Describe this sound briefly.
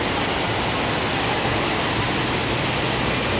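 Steady rush of water washing over the shallow floor of a beach-entry pool, stirred by wading feet.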